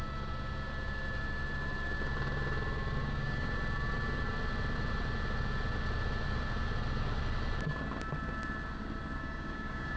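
Helicopter cabin noise: the engine and rotor make a steady low rumble with a steady high whine above it. A few sharp knocks come about eight seconds in, after which the noise is slightly quieter.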